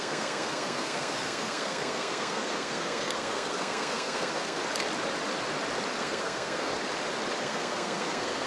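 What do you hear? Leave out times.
Mountain stream water flowing steadily, an even, unbroken rush of running water.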